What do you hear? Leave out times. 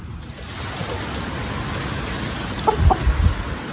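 Chickens clucking faintly.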